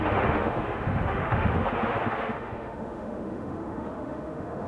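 Kaman K-MAX helicopter's intermeshing twin rotors beating overhead in a rapid, heavy chopping pulse, the odd rotor sound of this counter-rotating design. A little past halfway it drops sharply quieter as the helicopter moves away.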